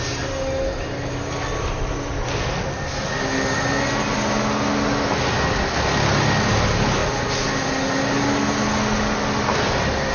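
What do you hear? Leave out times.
Track-tamping machine working: a steady diesel-hydraulic drone with a wavering high whine, as the tamping units cycle.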